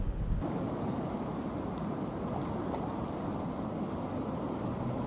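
Steady rushing of the River Severn in high flood, an even hiss that starts abruptly just under half a second in.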